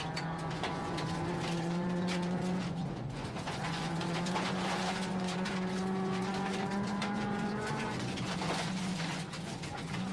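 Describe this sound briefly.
Rally car's engine heard from inside the cabin, held at high revs, its pitch dipping and climbing again several times at gear changes and lifts, over steady tyre and gravel noise with stones ticking against the car.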